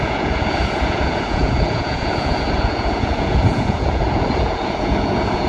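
Freight train hauled by electric locomotives approaching at a distance: a steady rumble with faint steady tones and a faint high whine setting in about a second in, with wind buffeting the microphone.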